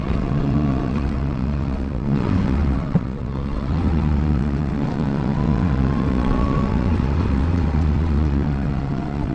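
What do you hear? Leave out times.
Air-cooled, naturally aspirated 3.2-litre flat-six of a 1986 Porsche 911 Carrera 3.2 under way, its pitch rising and falling several times as it accelerates and eases off.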